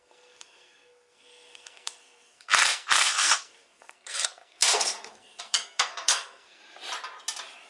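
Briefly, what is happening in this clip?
Sharp metallic clinks and clatters of small steel nuts and hand tools being handled around the mower carburetor's mounting studs, in a dozen or so separate hits coming in two clusters.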